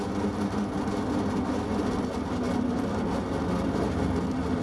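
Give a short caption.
Plymouth switcher locomotive's engine running at a steady, low drone as the train moves slowly along the track.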